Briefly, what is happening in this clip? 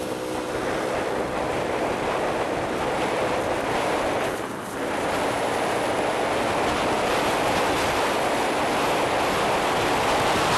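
Wind rushing over the microphone of a camera on a moving scooter, loud and steady.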